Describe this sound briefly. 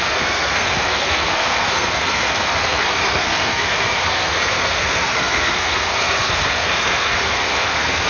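Rain falling steadily, an even hiss that does not change.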